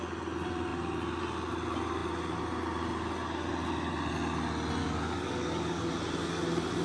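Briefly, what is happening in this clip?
Kubota M6040SU tractor's diesel engine running steadily under load as it pulls a rotary tiller through a flooded rice paddy, getting a little louder as the tractor comes near.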